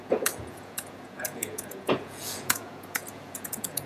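Typing on a computer keyboard: a scattered run of short key clicks, irregular in spacing.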